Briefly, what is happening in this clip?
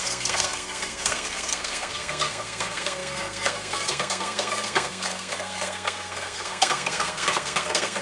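Wire whisk beating custard in a stainless steel bowl.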